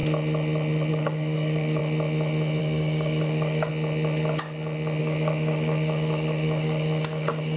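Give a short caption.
BoxMotor pulse motor running steadily, its rotor spinning and its pulsed coils giving a loud, even hum. A few sharp clicks come from a clamp meter being handled on its wiring.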